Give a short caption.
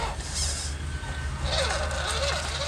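Small electric motors and gears of radio-controlled scale trucks whirring as they crawl over dirt and gravel.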